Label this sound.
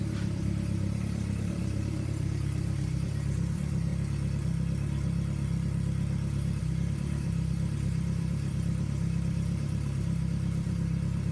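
outboard motor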